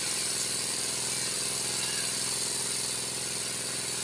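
Mitsubishi Canter truck's diesel engine idling steadily.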